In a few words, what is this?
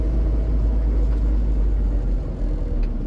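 road noise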